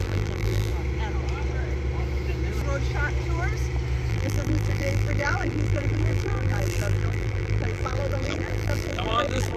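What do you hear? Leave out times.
A steady low engine drone with a fast even pulse, with people's voices talking indistinctly over it now and then.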